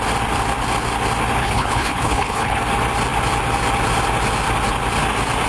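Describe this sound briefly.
Heavy diesel engines running steadily: a dump truck with its box raised, tipping asphalt into an asphalt paver, with the paver's engine running alongside.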